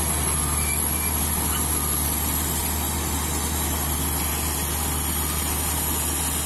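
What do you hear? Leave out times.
Shantui SD22 crawler bulldozer's diesel engine running steadily under load as the dozer pushes topsoil with its blade.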